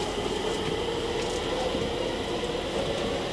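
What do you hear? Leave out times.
Stockholm metro train running, heard from inside the carriage: steady wheel-and-track rumble with a whine from the drive that rises slowly in pitch as the train picks up speed.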